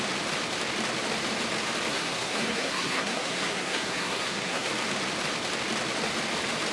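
Steady, even rush of water.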